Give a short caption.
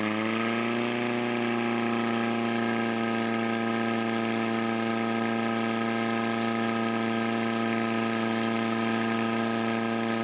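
Portable fire pump's engine running at high revs while pumping water out through the attack hoses.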